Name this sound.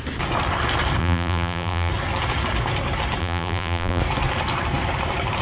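insects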